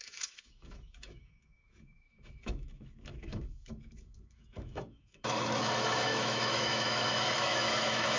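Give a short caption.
Hand tools being handled on a length of 1-inch angle iron as it is measured and marked: a tape measure and square clicking, knocking and rubbing in scattered strokes.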